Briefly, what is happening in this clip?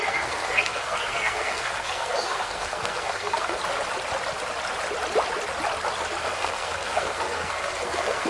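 Steady rushing of flowing water.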